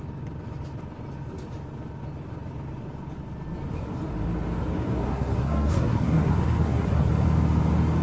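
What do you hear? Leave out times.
Diesel engine of a single-deck bus heard from inside the passenger saloon.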